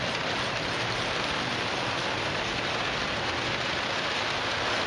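Model trains running on three-rail tubular metal track, a steady rushing rattle of wheels and motors.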